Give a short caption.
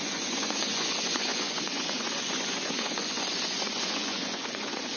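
Steady rain falling on the sea surface, an even, dense hiss of many drops.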